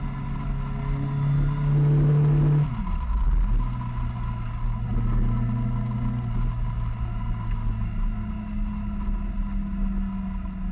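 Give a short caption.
Kawasaki Ninja 1000 inline-four with a Vance & Hines exhaust, heard on board while riding.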